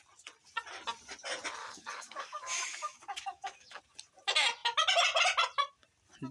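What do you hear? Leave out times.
Flock of Egyptian Fayoumi chickens clucking.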